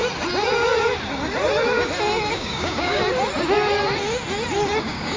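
1/8-scale nitro buggies' small two-stroke glow engines revving, their pitch rising and falling over and over as the cars are throttled around the track, several engines overlapping.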